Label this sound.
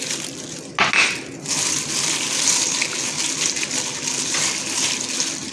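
mixing bowl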